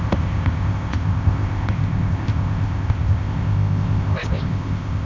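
Steady low rumble of street traffic, with a few faint taps and a short high voice near the end.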